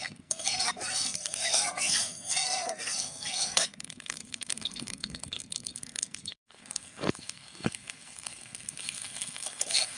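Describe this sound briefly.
Food frying in hot oil in an aluminium kadai, with a metal spatula scraping and stirring against the pan.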